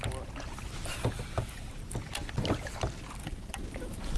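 Scattered light clicks and knocks, about one a second, as fishing tackle is handled in a plastic kayak while a jig is rigged, over a low steady background.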